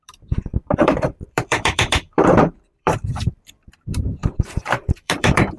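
A hammer striking a short screwdriver set against the pressed-on rear fan of a solar pool pump motor, driving the fan off its shaft. It comes as clusters of quick, sharp taps.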